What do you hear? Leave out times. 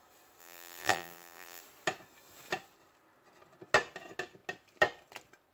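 Ceramic crockery clinking as toppings are tipped off a plate into a ceramic bowl.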